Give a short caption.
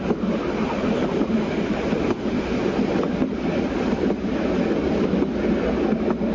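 Metre-gauge train hauled by a steam locomotive running steadily along the line, a continuous rumble with the wheels clattering over the rail joints.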